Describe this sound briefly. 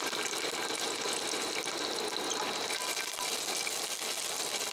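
Wieners sizzling in a frying pan over a single gas camp burner: a steady frying hiss with scattered sharp clicks and pops.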